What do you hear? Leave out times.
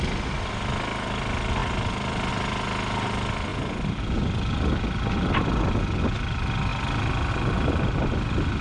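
Honda EU2000i portable inverter generator running steadily, powering the boat's battery chargers.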